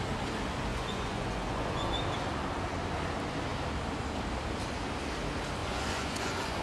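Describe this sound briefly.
Steady street traffic noise from road vehicles.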